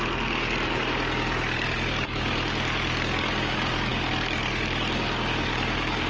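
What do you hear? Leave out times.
Mahindra Yuvo Tech+ 585 DI tractor's four-cylinder diesel engine running steadily under load while pulling a five-tine cultivator through the soil.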